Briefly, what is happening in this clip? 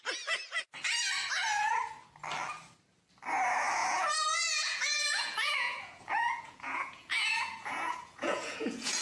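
A dog barking and whining in a series of short calls with pauses between them, one call wavering in pitch.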